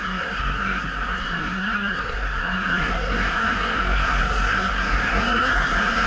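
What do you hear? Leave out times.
Snowmobile engine running under throttle through deep snow.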